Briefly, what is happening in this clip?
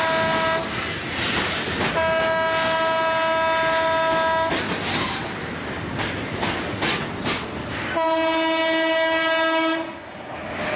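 Express train coaches rushing past at high speed on the mainline.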